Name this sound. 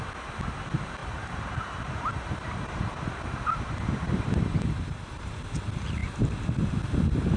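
wind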